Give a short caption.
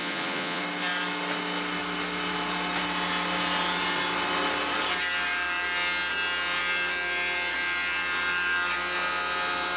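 Industrial thickness planer switched on.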